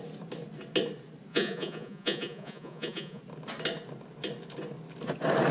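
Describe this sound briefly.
Irregular clicks and light metallic ticks as the pan bolts of a ZF 8-speed automatic transmission are worked out by hand, with old transmission fluid dripping and trickling into a plastic tub.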